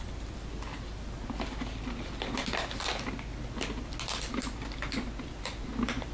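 Eating sugar-coated cinnamon pecans from a snack pouch: crisp crunching and crinkling clicks in irregular clusters, starting about one and a half seconds in.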